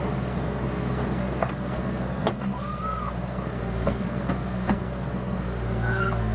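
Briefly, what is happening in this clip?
Case N Series backhoe loader's diesel engine running as the backhoe arm digs, the engine note swelling in repeated pulses as the hydraulics take load.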